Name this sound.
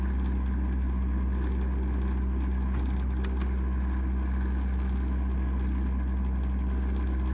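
EV charger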